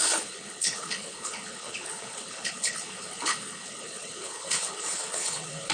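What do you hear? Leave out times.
Spoon clinking and scraping against plates in irregular, sharp clicks while a mouthful of raw shrimp and rice is chewed wetly.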